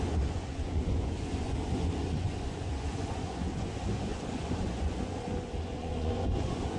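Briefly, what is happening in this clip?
Small waves breaking and washing up a sandy shore, with wind rumbling on the microphone.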